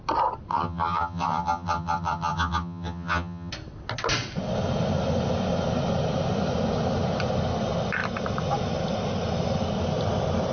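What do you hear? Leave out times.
Plastic toy kitchen pieces being handled: scattered clicks and quick rattling clatters of plastic on plastic.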